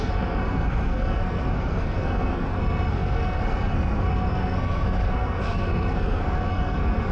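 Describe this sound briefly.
Steady low drone of a Hakone sightseeing cruise ship's engines heard on board while under way, with a faint steady whine over an even rushing noise.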